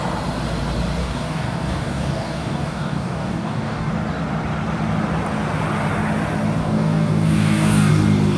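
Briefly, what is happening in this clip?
Street traffic.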